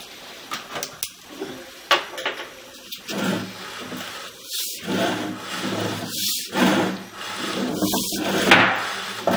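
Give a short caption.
Sewer inspection camera push cable being fed by hand into the drain line.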